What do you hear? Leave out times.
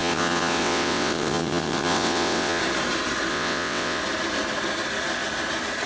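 Electric chaff cutter (straw and grass chopping machine) running with a steady mechanical whir from its motor and cutter drum.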